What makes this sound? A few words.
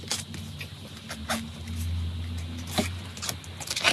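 calendar pages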